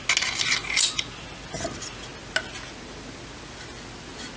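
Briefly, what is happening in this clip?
Small metal sword fittings, thin washers and the guard, clicking and scraping against each other and the blade as they are slid on and seated against the copper collar.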